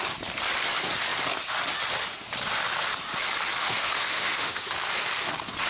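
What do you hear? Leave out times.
Hammerhead sled sliding fast over snow, heard right at the sled: a loud, continuous rushing scrape that dips briefly now and then, mixed with wind on the microphone.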